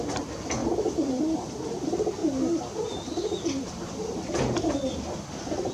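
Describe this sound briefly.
Domestic pigeons cooing, many low overlapping coos one after another.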